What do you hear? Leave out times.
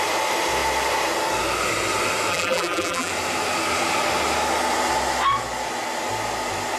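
Hair dryer running steadily: a rush of blown air over a constant motor whine.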